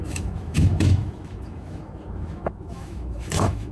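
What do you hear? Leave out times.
Cleaver chopping on a wooden cutting board in separate sharp knocks.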